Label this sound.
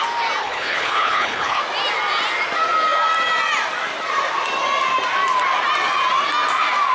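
starting pistol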